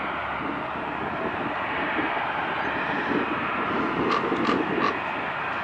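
Boeing 787-8 Dreamliner's jet engines running at taxi power as the airliner rolls slowly along the taxiway: a steady rushing drone. Three short chirps come about four to five seconds in.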